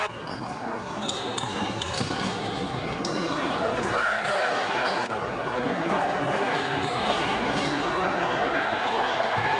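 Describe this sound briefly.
Live basketball game sound in a gym: many voices from the crowd and players echoing around the hall, with a basketball bouncing on the hardwood floor.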